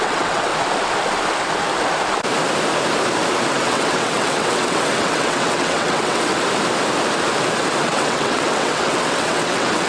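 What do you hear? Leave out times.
Mountain creek rushing over rocks and boulders: a steady, even rush of water.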